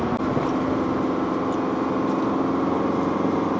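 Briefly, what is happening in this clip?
Car engine running under load, heard from inside the cabin as the vehicle climbs a muddy dirt track.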